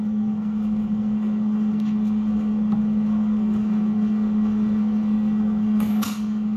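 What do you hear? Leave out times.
MIG welder running with a steady hum while welding a bolt onto a wood chipper drum, the arc crackling.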